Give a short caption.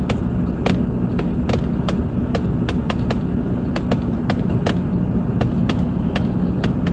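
Steady low hum inside a car's cabin.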